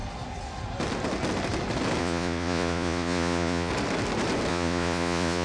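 Display fireworks going off in a dense, rapid barrage of crackles and bursts, which jumps sharply louder about a second in and keeps up without a break.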